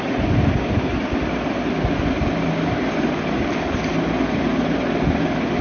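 Steady low background rumble and hiss, with a faint hum through the middle.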